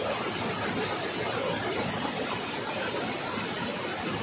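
Steady rushing of water from a waterfall and the stream flowing below it, an even, unbroken noise.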